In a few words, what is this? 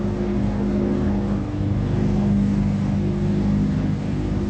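car engine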